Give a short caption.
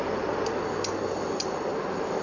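Steady noise of a metal-melting furnace's burner running, with a few light clinks as steel tongs lift a freshly cast medallion from its graphite mold and set it down.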